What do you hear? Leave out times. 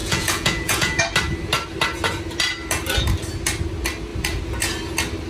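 Hammer strikes on metal at a small anvil, in quick runs of several light blows with short pauses, as wooden handles are fitted onto brick trowels. A steady hum runs underneath.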